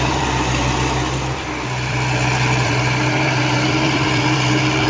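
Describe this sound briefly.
Diesel engine of a Komatsu PC75UU mini excavator running steadily as the machine digs.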